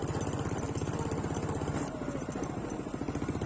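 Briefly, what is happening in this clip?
Small ATV (quad bike) engine running steadily while the quad is ridden along, heard close up from the handlebars.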